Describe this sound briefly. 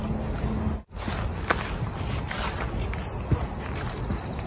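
Grass insects chirping in a steady, high-pitched chorus.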